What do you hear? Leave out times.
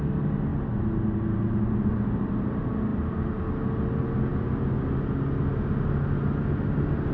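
2.0-litre TDI inline-four turbo-diesel pulling at full load after a kickdown, heard from inside the cabin. Its note rises and steps down at a few upshifts of the 7-speed S tronic dual-clutch gearbox, while wind and tyre noise build with speed.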